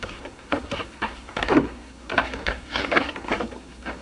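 A string of soft, irregularly spaced knocks and thuds over a steady low hum.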